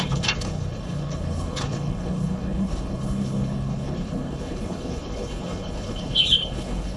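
Steady low mechanical rumble from a running machine or engine, with a faint steady hum over it. A brief scrape comes right at the start, and a bird chirps once near the end.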